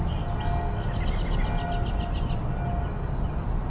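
Outdoor ambience with a songbird singing: a rapid trill of repeated high notes for about a second and a half, followed by a few short chirps, over steady low background noise.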